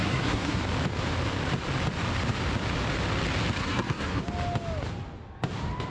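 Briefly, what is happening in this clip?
Kerala festival fireworks (vedikkettu): a continuous, rapid barrage of firecracker bangs with aerial shells bursting overhead.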